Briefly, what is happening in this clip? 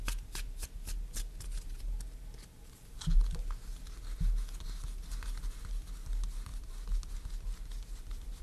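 A deck of playing cards being shuffled by hand.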